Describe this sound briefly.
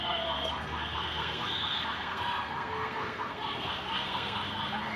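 Dense city traffic: engines running and many vehicle horns honking over and over.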